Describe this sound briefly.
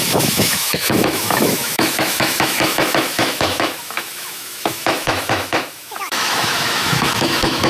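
Wood being struck repeatedly with a hand tool.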